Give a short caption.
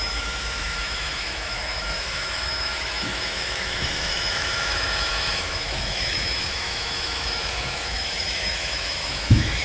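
Electric pet hair clippers running steadily with a high whine as they trim a cat's fur around the head and ears.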